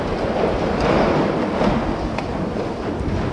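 A rushing, rustling noise, swelling in the middle, with a few faint clicks.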